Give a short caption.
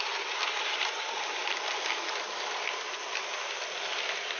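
Märklin model train coaches rolling past close by: a steady hiss of wheels on the track with irregular sharp clicks over the rail joints and a faint high whine.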